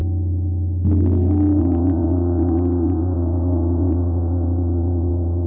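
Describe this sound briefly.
80 cm Tibetan gong struck with a soft round-headed mallet: a deep hum rings on.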